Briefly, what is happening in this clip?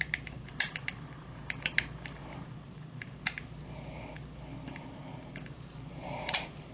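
Small glass beaker tapping and clinking against the mouth of a glass jar as white powder is poured and shaken in, giving many irregular light clicks and ticks. A steady low hum runs underneath.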